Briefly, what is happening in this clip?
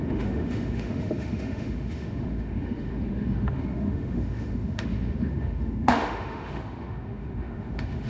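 Distant New Year fireworks and firecrackers across a city, scattered sharp pops over a continuous low rumble.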